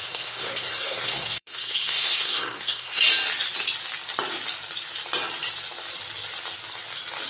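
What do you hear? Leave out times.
Batter-coated chicken pieces deep-frying in hot oil in a steel kadhai.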